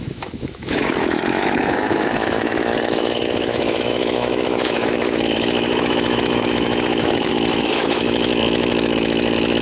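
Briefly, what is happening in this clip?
Small petrol engine of a handheld brush cutter used for grass cutting.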